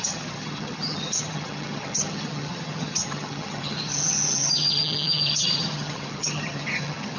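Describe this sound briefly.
Birdsong ambience, looped.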